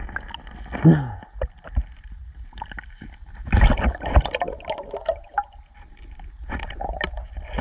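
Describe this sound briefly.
Underwater sound picked up by a submerged camera: muffled water rushing and bubbling with irregular knocks and bumps as the camera and the speared fish are handled below the surface.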